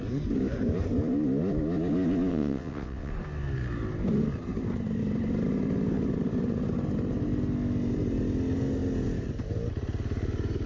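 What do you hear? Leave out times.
Yamaha dirt bike engine revving hard through the gears on a sand trail, heard from the rider's seat, its pitch climbing and falling with each shift.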